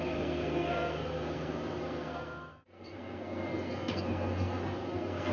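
Skid steer's diesel engine running steadily. It drops out briefly about halfway through, then comes back with a few light clanks.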